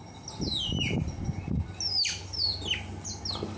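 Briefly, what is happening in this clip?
Young otter chirping: runs of short, high-pitched calls, each one falling in pitch, coming in quick bursts.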